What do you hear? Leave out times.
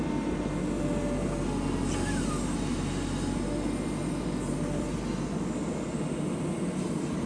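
JCB 3DX backhoe loader's diesel engine running under working load while digging and loading mud, its level rising and easing as the work goes on.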